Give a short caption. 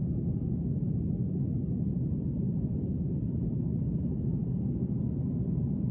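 Airliner cabin noise: a steady low rumble of engines and rushing air heard from inside the passenger cabin.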